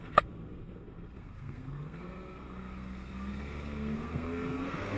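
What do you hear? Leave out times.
Jet ski engine pulling away.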